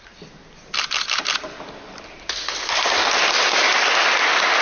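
Congregation applauding: a few scattered claps about a second in, then the whole crowd joins in near the three-second mark and claps steadily.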